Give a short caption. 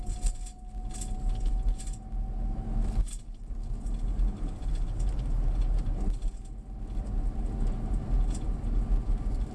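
Car interior driving sound: a steady low road rumble with the engine's hum drifting slowly up in pitch. Occasional small clicks and rattles sound through it.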